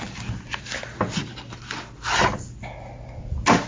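Cardboard tarot card box being handled as the deck and its folded paper insert are slid out: scattered soft scuffs and rustles, with a short rustle a little past halfway and a sharp tap near the end.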